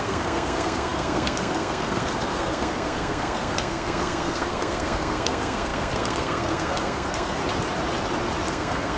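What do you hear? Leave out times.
Steady rain falling, a constant hiss with scattered drop ticks.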